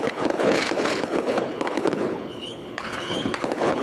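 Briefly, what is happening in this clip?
Aerial fireworks bursting.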